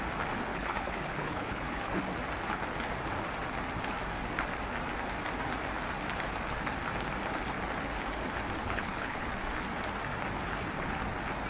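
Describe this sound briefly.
Steady rain ambience.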